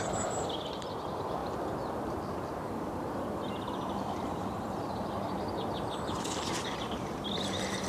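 Small birds chirping at intervals over a steady low rushing outdoor background.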